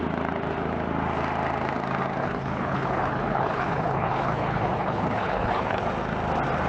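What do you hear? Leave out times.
Bell 429 twin-turbine helicopter hovering low and setting down to land.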